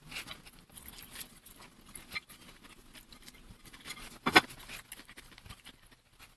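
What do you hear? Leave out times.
Close-up eating sounds of fried rice.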